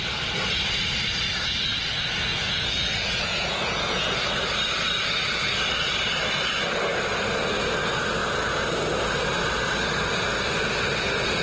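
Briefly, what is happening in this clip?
Abrasive grit blasting: a steady, loud hiss from the blast nozzle's jet of grit striking the crane's steel, stripping rust and paint. Its tone changes a couple of times as the nozzle moves across the surface.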